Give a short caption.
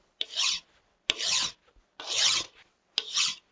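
Rasping hand strokes on a small piece clamped in a bench vise.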